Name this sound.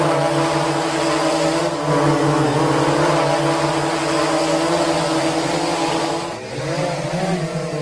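drone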